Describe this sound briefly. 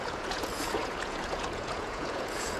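Fast river riffle water rushing steadily around the wading angler.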